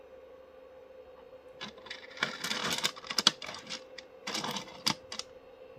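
Pieces of rough opal clicking and clattering together as they are handled. Sharp clicks in quick, uneven runs start about two seconds in, with a last short clatter near the end.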